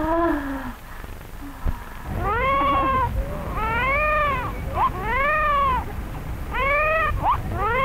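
Newborn baby crying: five wails of about a second each, rising then falling in pitch, with short catches of breath between them.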